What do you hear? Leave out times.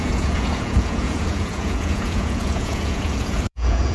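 Steady outdoor background noise with a deep rumble underneath.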